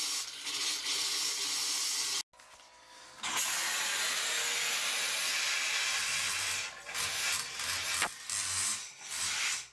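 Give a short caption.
Compressed air blowing the water out of household plumbing through bathroom faucets: a loud, rough hiss with water spitting and sputtering out, in long spells broken by a few abrupt gaps. It is winterization blow-out, with air forced through the lines until they run dry.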